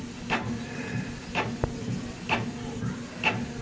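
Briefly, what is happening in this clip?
Canon Pixma G3012 inkjet printer printing.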